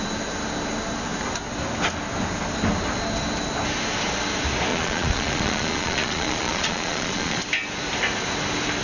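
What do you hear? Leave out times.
Steady din of palm oil mill machinery around a chain-driven scraper conveyor carrying oil palm fruit bunches, with a thin high steady whine and a few scattered light knocks.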